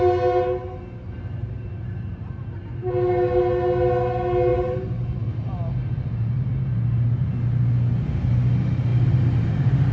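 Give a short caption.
Metrolink commuter train's horn giving a short blast.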